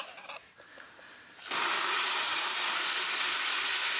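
Garden hose spray nozzle on a shower setting spraying water into a plastic bucket. The water comes on suddenly about one and a half seconds in as a loud, steady hiss.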